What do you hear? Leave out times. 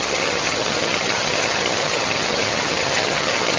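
Steady rain falling, an even hiss without let-up, with a few faint drop ticks.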